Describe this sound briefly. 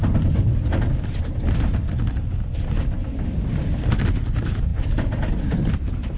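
A van driving along a dirt road, heard from inside the cab: a steady low rumble of engine and tyres, with frequent clicks and knocks from the rough surface.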